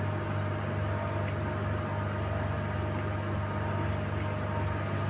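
Steady low mechanical hum with fainter higher tones riding on it, the constant drone of commercial kitchen equipment.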